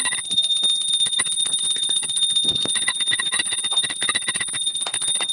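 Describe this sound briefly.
A hand-held puja bell (ghanti) rung rapidly and without pause for an aarti.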